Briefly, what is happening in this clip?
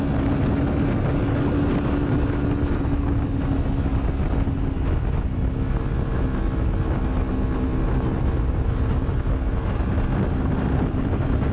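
Motorcycle engine running at a steady cruise, its note holding nearly constant, under heavy wind noise on the microphone.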